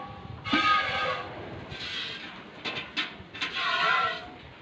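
Water buffalo being milked by hand into an empty metal pail: each squirt of milk hits the bare metal with a ringing hiss, about every second and a half. A few short knocks come near the middle.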